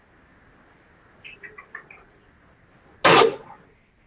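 A single short cough a little past three seconds in, after a stretch of faint background with a few tiny ticks.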